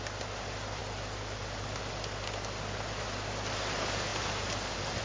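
Excavator engine running steadily under the rush of water pouring through a breached beaver dam. The water grows a little louder about two-thirds of the way in.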